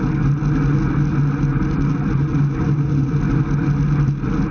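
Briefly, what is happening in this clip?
Steady rush of wind on a bike-mounted camera's microphone, with road and tyre noise from a road bicycle riding at about 24 mph.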